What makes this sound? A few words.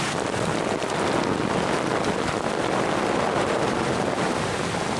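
rain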